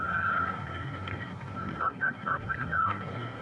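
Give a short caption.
A person whistling a short tune.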